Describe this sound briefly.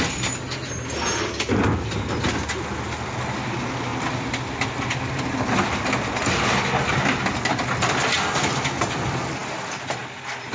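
Recycling collection truck's engine running steadily, with air-brake hisses and several knocks of bins and machinery.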